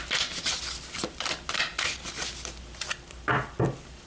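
Tarot cards being handled and shuffled on a table: a string of short, quick papery flicks and rustles, with two louder taps near the end.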